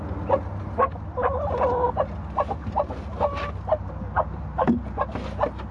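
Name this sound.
hen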